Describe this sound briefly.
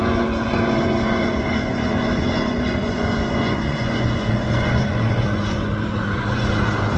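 Phantom ultralight aircraft's engine and propeller droning steadily as it flies overhead.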